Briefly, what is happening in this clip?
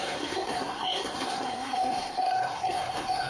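Jakarta electric commuter train passing close through a level crossing, its wheels clattering over the rails.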